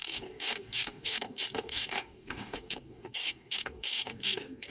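Ratchet wrench clicking in short rapid bursts, about two to three a second, as the bolts of a Suzuki APV's throttle body are undone.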